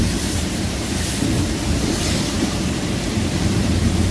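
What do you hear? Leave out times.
Driving along a wet road in heavy rain: a loud, steady low rumble of rain and tyres on water, with a few louder hissing swishes of spray as vehicles pass.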